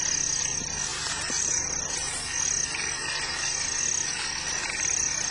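Insects chirping: a steady series of high-pitched trills, about one a second, over a faint background of open countryside.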